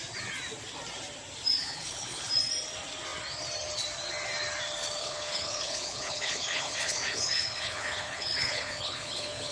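Several birds chirping and calling in short, scattered notes over a steady background hiss of outdoor ambience, with a faint steady hum entering about three and a half seconds in.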